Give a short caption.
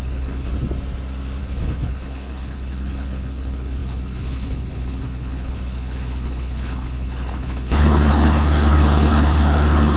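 Diesel engine of a Kubota KX121-3 mini excavator, a four-cylinder, running steadily while its jib boom holds a timber rafter.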